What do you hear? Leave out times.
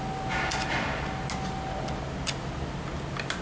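Irregular small clicks and short scrapes of stiff copper wires and a four-way switch being handled as its crossed traveler wires are moved to the correct terminals.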